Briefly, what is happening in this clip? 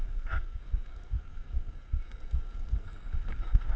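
Mountain bike descending a rough dirt trail, picked up by a camera on the rider: heavy wind buffeting on the microphone and a constant low rumble, with rattles and knocks from the bike over bumps.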